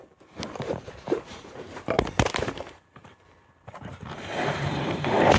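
Handling noise from a phone being picked up and repositioned while it records: a scatter of knocks and clicks, then a longer, louder rubbing rustle near the end.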